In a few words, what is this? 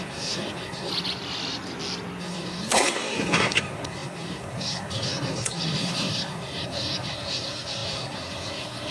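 rifle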